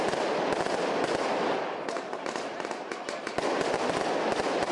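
Fireworks cake firing a rapid barrage of shots: dense crackling with many sharp bangs. It is loudest at the start, eases off a little after about two seconds, and surges again at about three and a half seconds.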